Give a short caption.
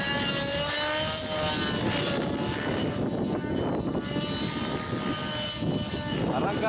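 Radio-controlled helicopter flying aerobatics: a steady whine from its motor and rotor that wavers up and down in pitch as it manoeuvres.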